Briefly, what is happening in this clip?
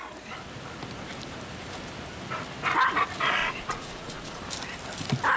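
Dog giving short whines and yips in scattered bunches.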